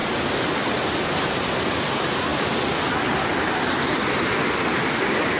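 Waterfall in spate after heavy rain: muddy floodwater rushing over rocks close by, a loud, steady, unbroken rushing.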